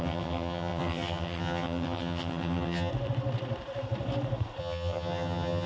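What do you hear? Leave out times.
Motorcycle engine running at low speed as the bike rides over a muddy dirt road, with a steady low chugging.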